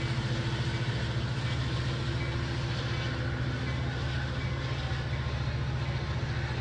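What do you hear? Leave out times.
Metrolink commuter train's diesel locomotive pulling in.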